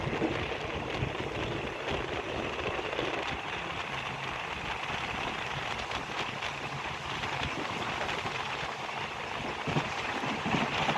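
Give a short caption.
Passenger train carriage rolling along the rails, heard through an open window: a steady rumble and rush of air, broken every so often by sharp clacks of the wheels over rail joints and points.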